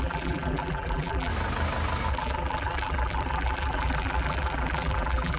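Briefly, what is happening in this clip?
Freshly rebuilt SsangYong Rexton Sports 2.2-litre four-cylinder diesel engine idling steadily with its normal light diesel clatter. It runs smoothly and quietly, with no heavy knocking: the rebored block and new crankshaft, pistons and bearings have cured the earlier fault.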